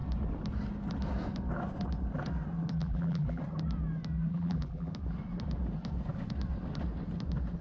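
Alpine mountain coaster sled running along its rails: a steady rumble and hum with sharp, even clicks about three a second.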